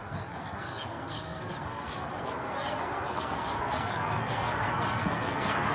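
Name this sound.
birds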